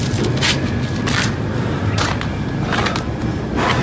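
Handling noises as a pigeon is caught and held: a few short, irregular rustles of feathers and wings, with light scuffing on a concrete floor.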